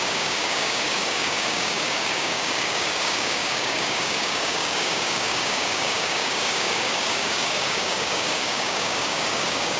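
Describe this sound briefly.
Floodwater pouring through a dam's open spillway gates, churning and rushing. The sound is loud and steady, with no change in level.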